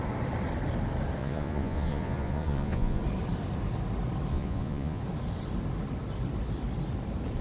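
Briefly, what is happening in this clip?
Steady low outdoor rumble picked up by a nest camera's microphone.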